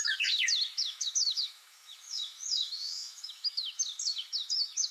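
Small birds chirping in a rapid, dense chorus of short, high, downward-sweeping chirps, several a second. A thin steady whistle is held under the chirps at the start.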